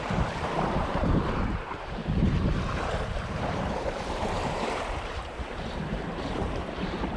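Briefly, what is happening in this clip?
Small surf washing and breaking along the shore in swells, with wind buffeting the microphone in gusts.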